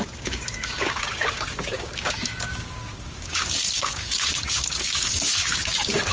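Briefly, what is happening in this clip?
Water poured from a plastic container over a wet dog, splashing and trickling off its coat into a tub of water, in several pours.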